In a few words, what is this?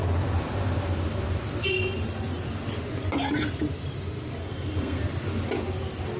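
cooking utensils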